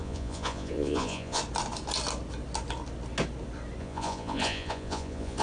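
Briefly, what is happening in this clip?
Hard plastic toy egg halves clicking and scraping as they are twisted against each other to line up a zigzag seam, with scattered sharp clicks.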